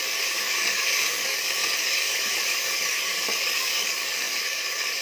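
Hot oil sizzling steadily as freshly added fresh herbs (curry leaves, coriander and mint) fry in a stainless-steel pressure cooker while being stirred with a wooden spatula.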